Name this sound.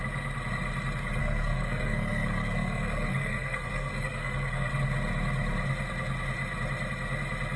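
vehicle engine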